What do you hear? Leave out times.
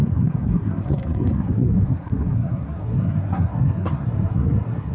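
Uneven low rumble of a handheld phone microphone carried outdoors while walking: wind and handling noise over distant road traffic, with a few faint light clinks.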